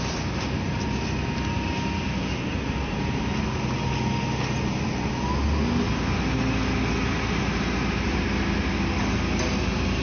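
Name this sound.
machinery hum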